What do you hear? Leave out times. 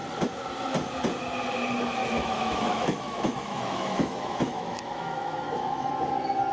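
E233-3000 series electric train arriving: its wheels clatter loudly and rapidly over the rail joints, the clacks spacing out as it slows.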